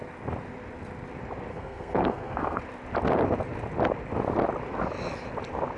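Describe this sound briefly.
Wind buffeting the microphone of a bicycle coasting fast downhill, with irregular gusts and knocks throughout.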